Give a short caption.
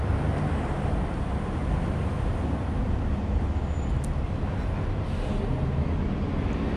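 City street traffic: a steady rumble of passing cars and heavier vehicles.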